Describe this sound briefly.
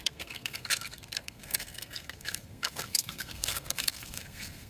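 Thin plastic water bottle crackling and crinkling as it is handled, cut with scissors and tied with cord: an irregular run of sharp clicks and crackles.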